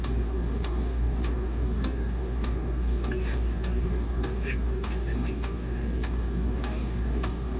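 Steady ticking like a clock, a little under two ticks a second, over a low steady hum.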